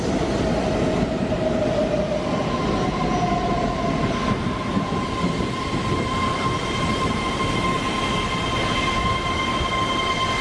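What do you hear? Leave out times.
Keihan 13000-series electric train running into a station platform: a rumble of wheels on rail and a motor whine that falls slowly in pitch as the train brakes.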